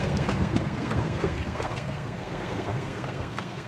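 Wind buffeting the microphone, with waves washing against the breakwater rocks.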